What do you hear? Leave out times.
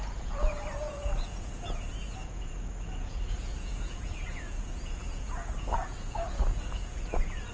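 Birds calling in many short chirps and clucks, over a steady high-pitched drone, with scattered sharp knocks and crackles.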